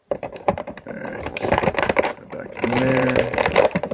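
Plastic packaging and action-figure parts handled close to the microphone: a rapid, irregular run of loud clicks and crinkles, with a short pitched squeak about three seconds in.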